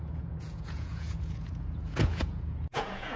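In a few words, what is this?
concrete bags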